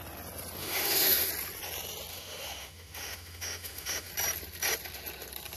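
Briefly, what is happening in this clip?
Glamis Fear RC buggy driving over dirt and clay.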